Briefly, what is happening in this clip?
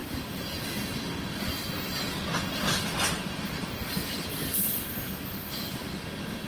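Railroad oil tank cars rolling past: a steady rumble of steel wheels on rail with light clicking at the rail joints, and a few brief high-pitched wheel squeals.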